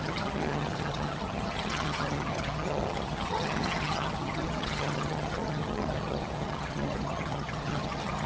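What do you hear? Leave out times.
Water trickling steadily into a swimming pool's overflow gutter beneath its grating, with a few faint knocks along the way.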